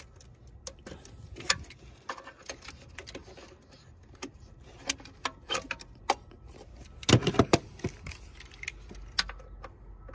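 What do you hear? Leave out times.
Irregular clicks, taps and small rattles of parts being handled around a Jeep Wrangler's throttle body and rubber intake hose.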